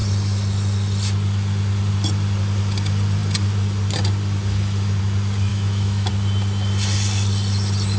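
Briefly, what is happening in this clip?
Hot air rework gun blowing steadily with a low hum while it heats solder paste under a small coil on a phone motherboard.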